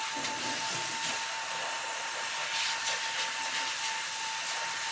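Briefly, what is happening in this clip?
A small electric motor running steadily with a constant whine and hiss, with a few light clicks over it.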